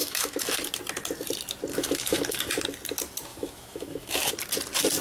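A small table creaking in quick, irregular clicks and squeaks as old tape is picked and pulled off a clear plastic UPS battery module case. It makes quite the racket.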